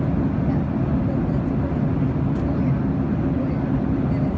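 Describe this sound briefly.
Airliner cabin noise at cruise altitude: a steady, loud rush of engine and airflow sound, heavy in the low end, heard from inside the cabin at a window seat.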